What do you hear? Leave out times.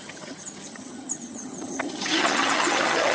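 Water poured from a calabash into a plastic basin.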